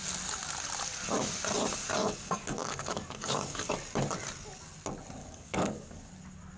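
Onion, ginger-garlic and sauce paste sizzling in a hot pan as a little water is poured in, with a metal spatula scraping and knocking against the pan as the sauce is stirred. The sizzle dies away toward the end.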